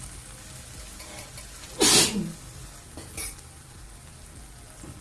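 Steady sizzle of tomato masala frying in a pan as curd is spooned out of a steel bowl onto it, with small spoon scrapes. About two seconds in comes a brief loud burst, the loudest sound here, and a smaller one about a second later.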